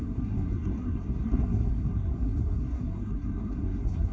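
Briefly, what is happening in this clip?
Truck cab at highway speed: steady engine and road drone.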